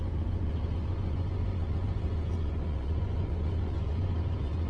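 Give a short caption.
Semi truck's diesel engine running at low speed, a steady low drone heard inside the cab.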